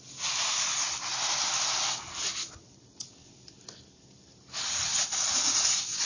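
A towel wiping dirt from a vinyl car wrap in long rubbing strokes, two of them each lasting about a second and a half, with a third starting near the end. The dirt is sticking to the uncoated wrap, so it is hard to wipe.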